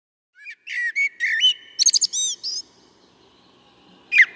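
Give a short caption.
A songbird singing two short phrases of rapid, varied chirps and whistles.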